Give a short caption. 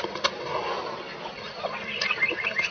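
Close-miked chewing of a mouthful of rice and braised meat, with soft wet mouth noises and small sharp clicks.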